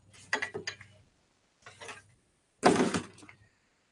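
Gloved hands rubbing baking powder and salt into a raw duck's skin in a metal sheet pan: a few short rubbing and scraping noises, the loudest about three seconds in.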